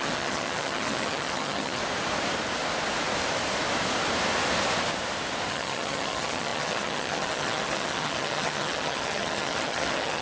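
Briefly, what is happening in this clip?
Steep white-water cascades of the Maskinongé River at Chutes Ste-Ursule, rushing loudly and evenly.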